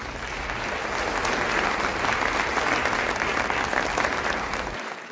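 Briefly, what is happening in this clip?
A single low thump.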